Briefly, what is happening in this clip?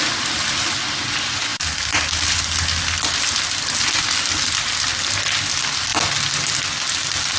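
Rice and vegetables sizzling and frying in a metal wok.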